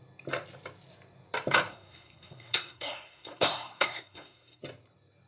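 Metal potato masher pressing and mashing boiled carrots and potatoes in a pressure-cooker pot. About ten irregular strokes sound as the masher's head clanks and scrapes against the pot's metal base. The strokes stop about four and a half seconds in.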